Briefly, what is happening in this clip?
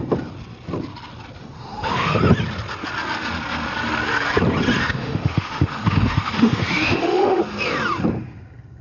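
Radio-controlled monster truck motors whining, the pitch rising and falling with the throttle, with several knocks as the trucks land off jumps.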